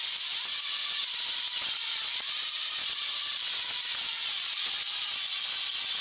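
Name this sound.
noise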